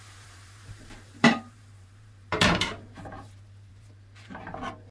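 Cookware clanking on a gas hob: two sharp knocks about a second and a half and two and a half seconds in, then lighter clatters, over a faint hiss from the simmering pan. The sound cuts off abruptly near the end.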